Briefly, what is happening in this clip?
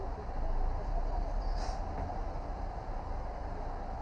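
Steady running noise of vehicles at idle, with indistinct voices in the background.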